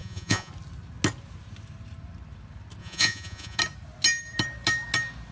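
Kitchen knife chopping garlic cloves on a wooden chopping board: eight sharp knocks, two spread out at first, then six closer together from about three seconds in, some followed by a thin metallic ring.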